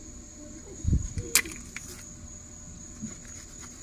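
Insects trilling steadily on one high note, with a dull knock and a sharp click about a second in and a few fainter taps after, from handling the screwdriver and rag at the outboard's lower unit.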